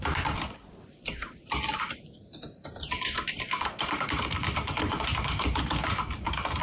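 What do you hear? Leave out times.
Fast typing on a full-size CD108 mechanical keyboard with Cherry MX Brown switches: a dense run of key clicks and clacks, broken by several short pauses.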